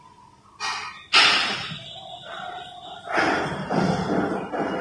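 A woman's breathing close to the microphone: a sudden sigh-like breath out a little over a second in that fades away, then softer breaths, all faint.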